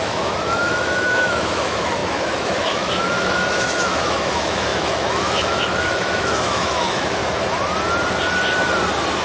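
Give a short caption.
A siren wailing in a slow repeating cycle: each call rises quickly, holds high.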